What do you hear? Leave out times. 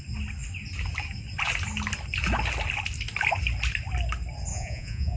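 Water splashing and sloshing in a plastic tub as a baby monkey thrashes and rolls about in it, in irregular splashes.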